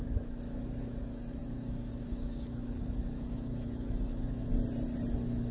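Steady low hum of an electric trolling motor pushing the kayak, over a low rumble, with a thin high hiss coming in about a second in and fading before the end.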